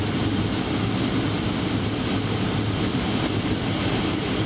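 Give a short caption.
Steady cabin noise of a Boeing 737-800 descending on approach, heard from a window seat over the wing: the CFM56-7B jet engines running and air rushing past the fuselage as a constant low hum and rush.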